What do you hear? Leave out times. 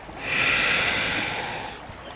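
A woman's quiet, audible breathing as she flows through a yoga vinyasa.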